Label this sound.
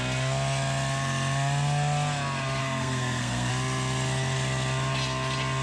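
brushcutter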